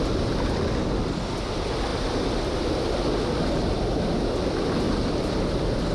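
Steady rush of turbulent water pouring out of a dam spillway outlet, a dense even roar heaviest in the low end, with wind buffeting the microphone.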